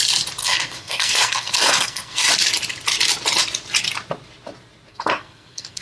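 Baseball card pack wrappers crinkling and tearing as packs are ripped open: a dense run of rustles for about five seconds, then one short crinkle near the end.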